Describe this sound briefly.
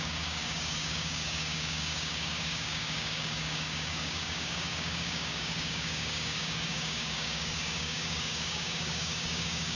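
Tennant ride-on floor scrubber running, its vacuum and brushes sucking up the water and blasting media off the concrete. Vapor-blasting equipment runs with it. Together they make a loud, steady hiss over a low machine hum.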